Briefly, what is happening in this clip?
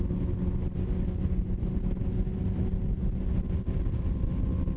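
Suzuki sport bike's four-cylinder engine running at steady cruising revs at highway speed, under heavy wind rush on the camera microphone.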